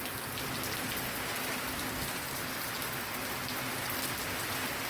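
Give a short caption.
Steady heavy rain pouring down.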